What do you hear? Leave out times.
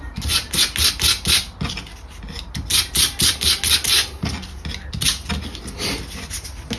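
Sandpaper rubbed in quick back-and-forth strokes over a light grey hot-tub repair patch, a scratchy scuffing in runs of several strokes with short pauses. It is lightly roughening the shiny surface to give the two-part adhesive a key.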